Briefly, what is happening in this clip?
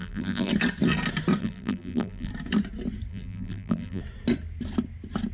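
Plastic parts of a Stanley garage door opener's worm-gear housing being handled and fitted together by hand on a workbench: scattered clicks, knocks and scraping.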